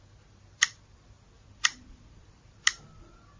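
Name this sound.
clock tick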